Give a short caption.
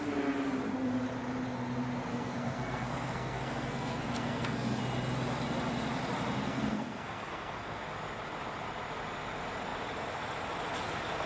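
Heavy diesel trucks hauling race car transporter trailers pull away and drive past. Their engine note rises and falls a few times as they work through the gears.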